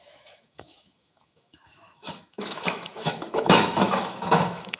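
Handling noise from a stainless steel kadai and its glass lid being moved off the table: a faint click early, then rustling and knocking in the second half.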